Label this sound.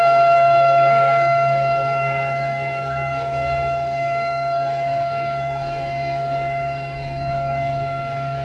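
warning siren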